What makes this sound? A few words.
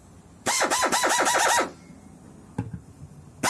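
air screwdriver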